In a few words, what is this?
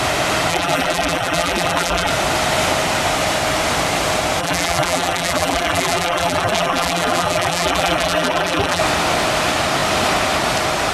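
Archimedean screw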